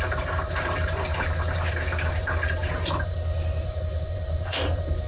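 Light clicks and taps as the knobs of a tankless water heater are turned to shut it off, with one sharper click near the end. A steady low hum runs underneath.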